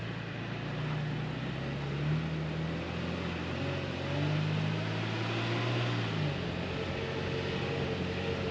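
Toyota truck's engine running at low speed on a dirt track, its pitch rising and falling a little a few times, over a steady rush of noise.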